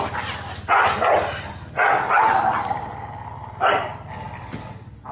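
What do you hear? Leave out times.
Several large husky-type dogs snarling and barking in a scuffle.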